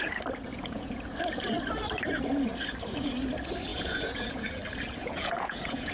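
Water gurgling and trickling with air bubbles inside a water-filled car cabin, with a brief louder burst about five and a half seconds in.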